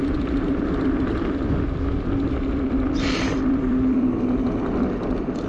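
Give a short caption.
Bafang BBSHD mid-drive e-bike motor whining steadily under throttle, its pitch drifting slowly up and down with speed, over wind rumble on the microphone and tyre noise on the dirt trail.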